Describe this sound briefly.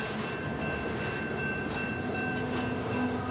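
Double-stack intermodal freight train rolling steadily past, wheels clicking over the rails.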